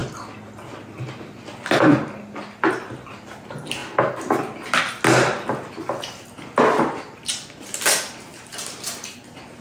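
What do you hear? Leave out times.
Irregular light clicks and knocks of tableware being handled at a table: a small plastic cup being capped with its lid and set down.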